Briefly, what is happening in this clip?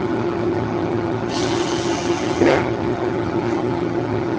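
Diesel railcar's engine idling steadily with a low hum while the train is stopped.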